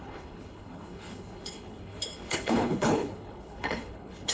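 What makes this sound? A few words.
cutlery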